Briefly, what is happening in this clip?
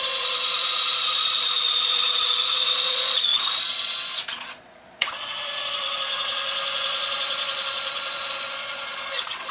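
Two small DC gear motors driving jack-screw actuators on modified Robart 630 retracts, whining steadily as they swing the landing gear up and down.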